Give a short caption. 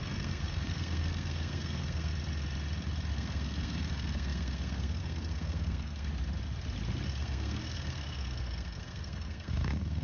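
Sidecar motorcycle engine running steadily at low speed, heard close up from aboard the rig.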